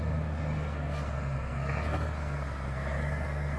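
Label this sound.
bulldozer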